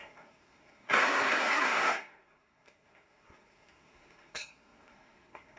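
Small cordless impact driver hammering for about a second on a tight 18 mm end-link bolt through a long extension and universal joint, without breaking it loose. Light tool clicks around it and one sharp click near the end.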